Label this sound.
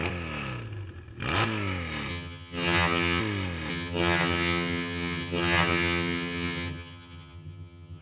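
dirt bike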